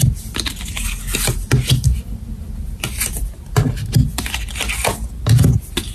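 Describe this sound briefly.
Tarot cards being dealt and laid down one at a time on a table: a string of irregular soft taps and brief sliding brushes of card on card and on the tabletop.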